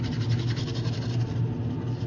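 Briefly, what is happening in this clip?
Rapid, scratchy back-and-forth strokes of a hand tool along the cut edge of a leather strap, as in sanding or working the edge smooth.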